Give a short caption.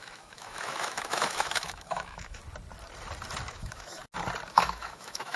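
Dry leaves rustling and crackling under hands tearing apart a grilled chicken, with many small irregular clicks and a low rumble.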